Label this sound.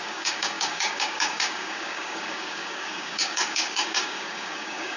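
water tap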